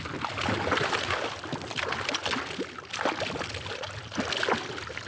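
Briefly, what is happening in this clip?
Hooked northern pike thrashing and splashing at the water's surface right beside a kayak, in irregular bursts.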